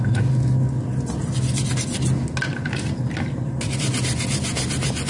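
A brush scrubbing the oily casing of a Suzuki RC100 motorcycle engine in repeated scraping strokes, with one sharp tap about two seconds in. A steady low hum runs underneath.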